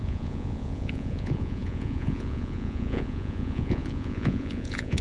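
A car engine running steadily at low speed, a low even rumble, with a few scattered clicks and rustles of the phone being handled against a shirt.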